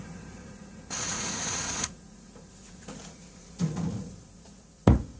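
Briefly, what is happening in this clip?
Handling noises as a drummer gets up from a drum kit after playing.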